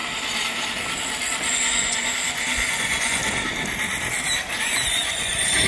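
A 12-volt battery-powered ride-on toy tractor running: a thin, high electric-motor whine over the rolling of its wheels. It is faint at first and grows louder near the end as it comes closer.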